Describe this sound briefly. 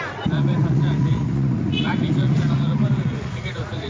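Crowd chattering, with a motor vehicle's engine running close by.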